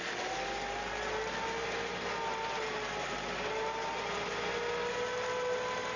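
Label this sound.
truck engine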